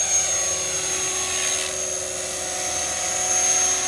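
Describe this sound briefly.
Scale RC model MD 500D helicopter flying, with rotor noise and a steady high whine from the drive. The sound swells and swirls as it passes close and changes height.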